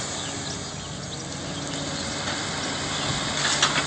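Kobelco hydraulic excavator's diesel engine running steadily as it swings a loaded bucket. Near the end there is a short clatter as soil and stones pour into a dump truck bed.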